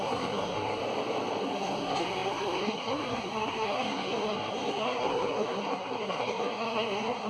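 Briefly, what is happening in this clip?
Indian Railways express passenger coaches rushing past at speed, a steady loud roar of wheels on rails with rhythmic clattering from the running gear.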